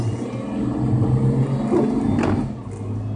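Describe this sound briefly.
Car engine heard from inside the cabin, pulling away and accelerating.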